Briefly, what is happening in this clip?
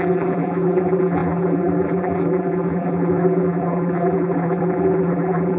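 Jet engines running at idle.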